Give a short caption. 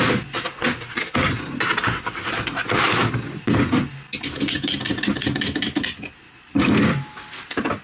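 Workbench handling noises.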